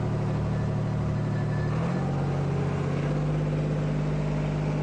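Fishing boat's engine running steadily while the boat heads out of the harbour, its note shifting slightly about two seconds in.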